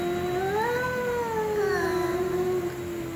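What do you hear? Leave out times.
Domestic cat yowling at another cat in a face-off: two long, drawn-out yowls, each sliding slowly down in pitch.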